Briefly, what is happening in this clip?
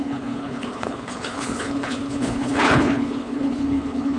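Steady low mechanical hum.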